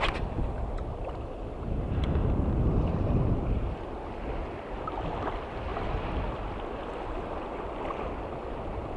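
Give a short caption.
Choppy sea water lapping and sloshing close to the microphone.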